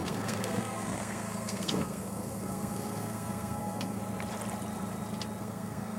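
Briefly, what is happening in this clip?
A boat motor runs with a steady low hum, over wind and water noise and scattered short taps.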